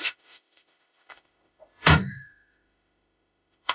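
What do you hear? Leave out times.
Handling noise.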